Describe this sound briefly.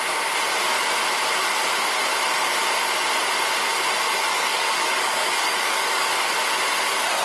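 Hand-held hair dryer running steadily.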